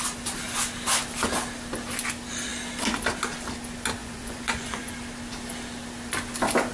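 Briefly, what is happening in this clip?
Irregular small clicks and taps of hands handling a painted cast-metal electric motor and its metal junction box, turning the motor within its mounting frame.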